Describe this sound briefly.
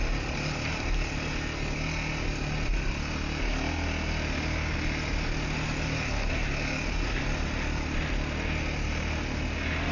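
Quad bike (ATV) engine running under varying throttle while riding.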